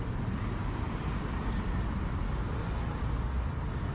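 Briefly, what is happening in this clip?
Steady city road traffic: cars and engines running along wet streets, a continuous even din.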